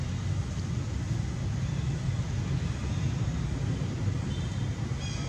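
Steady low outdoor rumble, like distant traffic, with a brief faint high-pitched twitter near the end.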